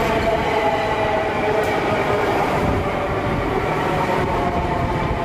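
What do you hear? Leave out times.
Electrostar electric multiple unit arriving and braking. Its traction motors whine in several tones that fall steadily in pitch as the train slows, over wheel and rail rumble, growing louder as it comes in.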